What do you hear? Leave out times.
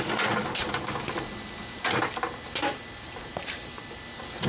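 Caster-wheeled dolly rolled and handled on concrete, with clatters and knocks of metal foundry gear being moved.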